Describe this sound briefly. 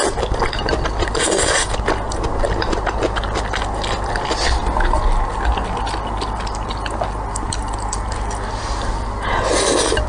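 Close-up mukbang eating sounds: noodles slurped in several loud sucks, with crisp biting and crunchy chewing of a pickled cucumber between them.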